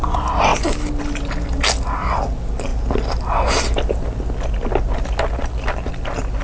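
Close-miked chewing of a mouthful of buldak ssam, spicy stir-fried noodles wrapped in rice paper, with wet, sticky mouth sounds and a few louder smacks.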